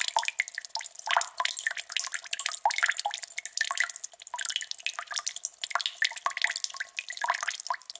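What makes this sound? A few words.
water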